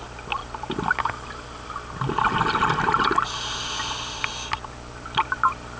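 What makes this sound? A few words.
scuba regulator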